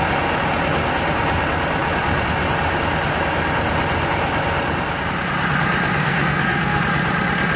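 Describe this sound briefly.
Engine-driven mobile rice mill (paddy huller) running with a steady pulsing engine beat.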